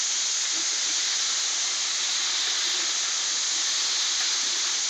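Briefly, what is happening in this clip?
Whole scotch bonnet chillies sizzling steadily in hot oil in a large pot on the stove.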